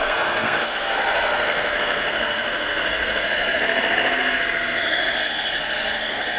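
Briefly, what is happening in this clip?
Radio-controlled model tractor running, a whine whose pitch rises and falls.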